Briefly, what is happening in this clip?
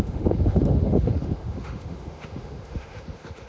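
Hoofbeats of a horse moving over sand arena footing as it passes close by: a run of separate low thuds.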